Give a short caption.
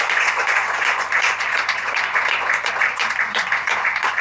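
Audience applauding.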